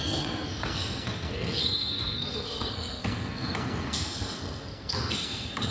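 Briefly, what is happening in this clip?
Basketball game in a gym: the ball bouncing on the court and a few short, high sneaker squeaks, with players' voices in the background.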